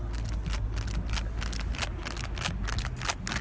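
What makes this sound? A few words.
footsteps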